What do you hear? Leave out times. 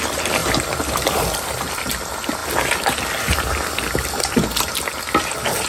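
A wooden spoon stirring chicken pieces and potato chunks through thick tomato masala in a metal pot, with scattered clicks and scrapes of the spoon against the pot over a steady sizzle and bubbling of the masala.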